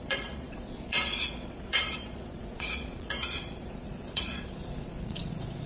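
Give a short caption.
Metal spoon clinking and scraping against a ceramic plate while food is scooped up: several sharp clinks.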